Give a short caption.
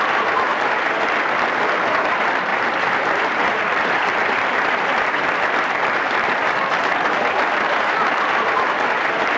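Steady, unbroken applause from a crowd, an even clapping noise at constant loudness.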